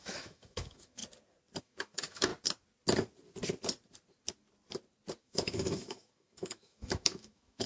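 Irregular clicks, taps and soft knocks of footsteps and handling close to a phone's microphone, with a few brief rustles around the middle and near the end.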